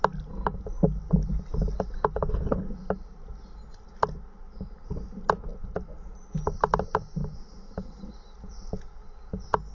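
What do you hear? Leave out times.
Stand-up paddleboard being paddled: water splashing and dripping from the paddle, with many irregular sharp clicks, over a steady low rumble of water moving against the board.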